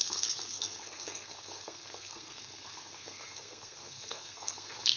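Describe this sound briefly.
Yeast donut rings deep-frying in hot oil: a steady sizzle and bubbling that grows louder as more rings go in, with a few sharp spatters.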